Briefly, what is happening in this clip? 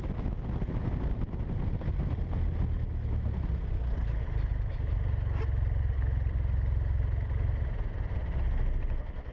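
Bellanca Citabria 7ECA's air-cooled flat-four engine and propeller heard from inside the cabin, running steadily at low power while taxiing.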